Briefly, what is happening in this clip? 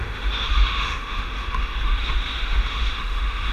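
Skis hissing as they slide over packed snow, with wind buffeting the action camera's microphone.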